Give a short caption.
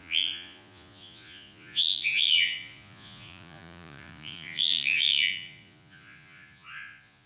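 Caged red-whiskered bulbul singing.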